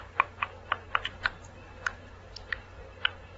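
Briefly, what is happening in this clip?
Dry ASMR mouth sounds close to the microphone: tongue clicks and wet lip pops in irregular flurries. A few short, low rumbles on the microphone come and go in between.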